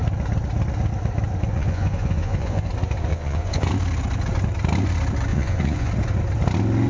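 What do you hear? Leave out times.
Big Dog K9 chopper's V-twin engine running steadily at low revs while the bike rolls slowly.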